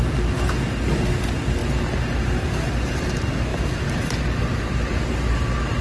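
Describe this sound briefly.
Steady background noise of a large warehouse store.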